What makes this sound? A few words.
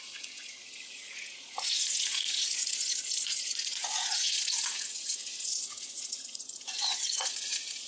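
cooking pot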